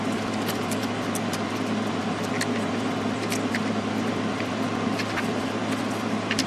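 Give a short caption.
A steady low hum runs throughout, with scattered light clicks and rustles from paper pieces being folded and creased by hand.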